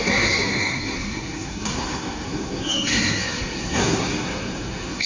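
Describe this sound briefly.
Badminton rally.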